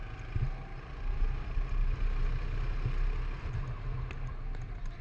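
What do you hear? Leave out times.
Go-kart engine running at racing speed, its pitch repeatedly falling and rising again, over a constant low rumble.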